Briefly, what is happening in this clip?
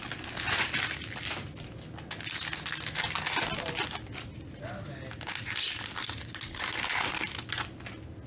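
Trading-card packs being torn open and the cards handled.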